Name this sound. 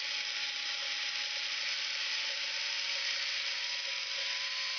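rotary tool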